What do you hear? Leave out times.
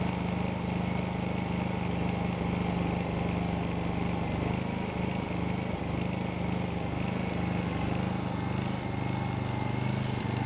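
XG-SF3700 inverter generator's engine running steadily at a constant speed, with a thin high whine above the engine note. It is running with no load: its output reads zero volts and zero watts.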